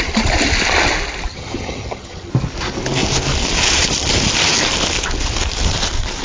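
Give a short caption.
Wet sloshing and splashing as leftover millet-porridge groundbait is scooped up and thrown into the water by hand.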